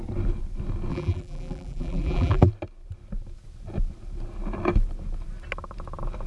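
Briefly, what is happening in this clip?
Muffled underwater sound picked up by a camera in its waterproof housing: a low rumble of water moving around it, with scattered sharp clicks and knocks.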